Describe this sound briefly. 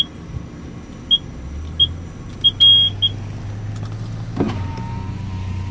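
Car wash code keypad beeping on each key press.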